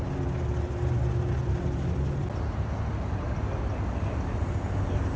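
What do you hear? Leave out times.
A car engine running, its pitch rising and falling several times as it is revved.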